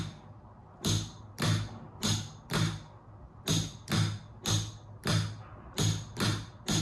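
12V solenoid door lock clicking about a dozen times, in quick, uneven succession, as its power lead is touched on and off. Each click is the lock's rod being pulled in when powered or springing back out when the contact is released.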